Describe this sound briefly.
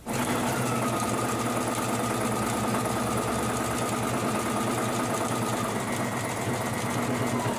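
Brother Stellaire sewing machine.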